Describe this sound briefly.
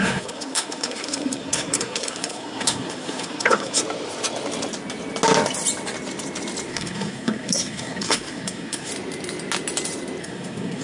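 Scattered light metallic clinks and taps of lug nuts, sockets and hand tools as car wheels are fitted onto their hubs.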